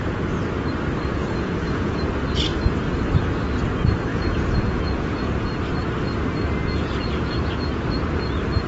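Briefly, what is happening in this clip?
Outdoor ambience: steady low outdoor noise.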